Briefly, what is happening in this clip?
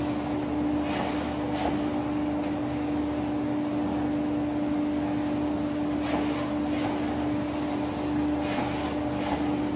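Steady mechanical hum from a passenger train at the platform, one low tone held without change, with scattered light clicks and knocks.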